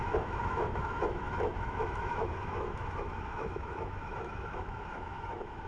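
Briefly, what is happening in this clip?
Model train running on the layout.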